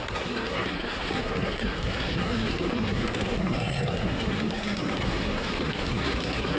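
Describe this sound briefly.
Mountain bike ridden along a dirt singletrack: tyres rolling on dirt with scattered clicks and rattles from the bike, under wind buffeting the camera microphone.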